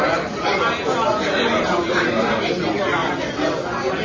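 Overlapping chatter of many people talking at once in a large hall, with no single voice standing out.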